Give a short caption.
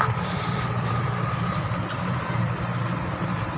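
Steady low mechanical hum, like a nearby engine or machine running.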